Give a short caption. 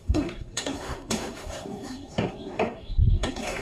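Metal spatula stirring a thick curry in a metal kadai, scraping and clinking against the pan in a series of short strokes.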